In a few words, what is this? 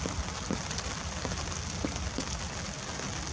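rain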